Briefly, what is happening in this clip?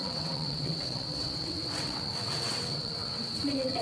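Crickets chirring steadily at night in a single high, unbroken tone, over a low background murmur.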